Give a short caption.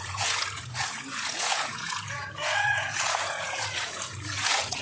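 Hands squishing, squeezing and kneading wet, gritty sand-and-cement paste in a plastic tub: a steady wet, crackly squelching with small splashes.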